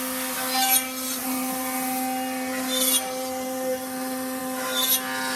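CNC router spindle running at a steady whine while machining aluminium. About every two seconds there is a short hissing rush of cutting noise.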